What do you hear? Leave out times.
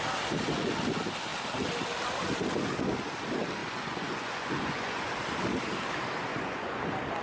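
Fountain water splashing in a steady hiss.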